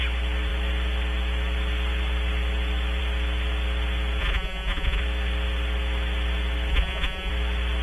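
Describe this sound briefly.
Steady electrical hum and hiss from a nest-box camera's audio feed, with a few faint clicks.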